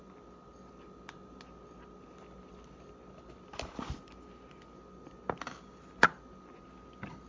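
Plastic cornstarch container being handled and its lid worked: a few scattered knocks and clicks, with a short cluster around three and a half seconds in and the sharpest click about six seconds in. A faint steady hum runs underneath.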